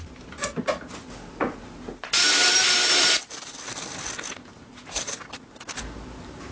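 Hand plane shaving a wooden board: one loud cutting stroke of about a second near the middle, amid quieter scrapes and knocks of wood.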